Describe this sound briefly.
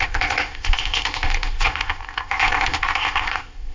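Fast, continuous typing on an Epomaker SK61 60% keyboard with Gateron optical brown switches and PBT keycaps: a dense run of key clacks, broken by a few brief pauses.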